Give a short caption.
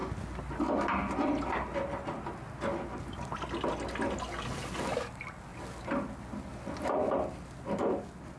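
Fuel sending unit being pried loose with a screwdriver and worked out of a rusty steel gas tank: irregular scrapes and knocks of metal, with gasoline sloshing and splashing in the tank opening.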